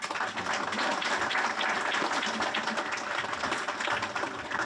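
Audience applauding: many hands clapping in a dense, steady patter that breaks out all at once.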